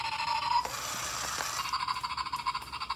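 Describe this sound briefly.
Zhu Zhu Puppies battery toy dog driving across a tile floor.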